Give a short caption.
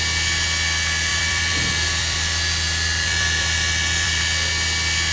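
Steady low electrical hum with faint high tones above it, from the running standing-wave apparatus: the string driver and its fluorescent black lights.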